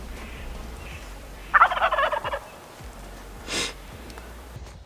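A wild turkey tom gobbles once, about one and a half seconds in: a rapid rattling call lasting just under a second.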